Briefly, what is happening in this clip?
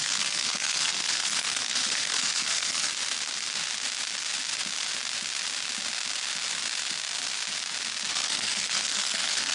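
Pyrotechnic spark fountains hissing with a dense, steady crackle of tiny pops.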